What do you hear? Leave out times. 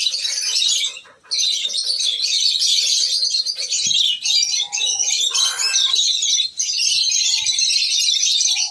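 A colony of rosy-faced lovebirds chattering with dense, continuous high chirps, with a few brief breaks.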